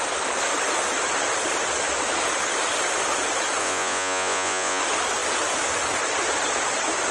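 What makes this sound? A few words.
stream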